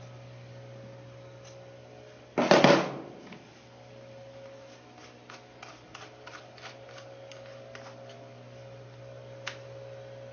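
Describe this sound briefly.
A few handling knocks and clicks.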